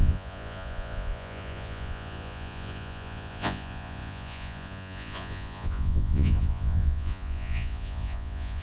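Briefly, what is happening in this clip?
Rakes and shovels scraping and clicking on dry, burnt ground.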